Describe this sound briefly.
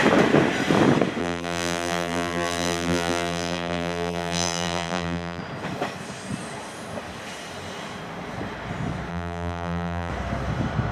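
KiHa 110 series diesel railcar pulling out and passing close by: the engine runs under power.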